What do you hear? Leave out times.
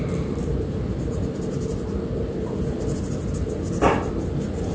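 Small folded piece of sandpaper rubbed in short strokes against the side of a silver SKMEI watch case: a faint, dry scratching, sanding the metal to a satin finish.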